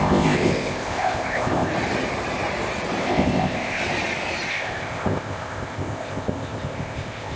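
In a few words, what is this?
passenger train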